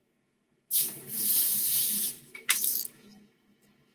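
Clothing rustling as garments are handled and set aside: one rustle lasting about a second and a half, then a brief second one.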